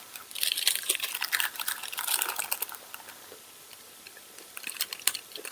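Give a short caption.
Thin plastic wrapper crinkling and crackling as it is handled and squeezed in the hands.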